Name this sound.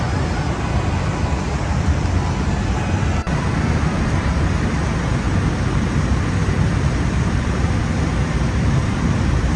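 ambient noise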